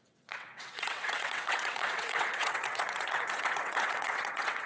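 Audience applauding, breaking out abruptly about half a second in and carrying on steadily.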